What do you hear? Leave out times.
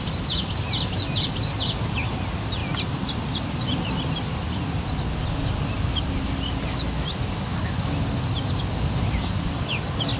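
Songbirds singing: three runs of quick, high chirps.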